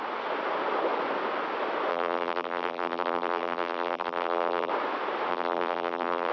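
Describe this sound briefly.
Steady rush of airflow and propeller noise picked up by the onboard camera of an FPV drone in flight, with a faint steady motor tone underneath.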